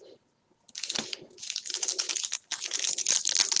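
Foil trading-card pack wrapper crinkling and being torn open, a dense rapid crackle that starts about a second in.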